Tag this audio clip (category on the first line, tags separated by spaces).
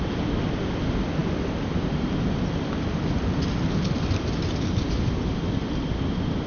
Soundscapes > Nature
field-recording raspberry-pi artistic-intervention phenological-recording weather-data data-to-sound soundscape